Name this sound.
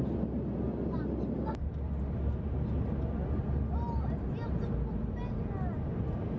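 airliner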